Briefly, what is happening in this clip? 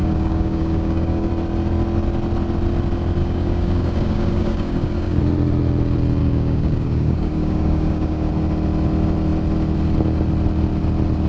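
Ducati Monster 1100 EVO's air-cooled L-twin running through a Termignoni exhaust at a fairly steady engine speed while riding.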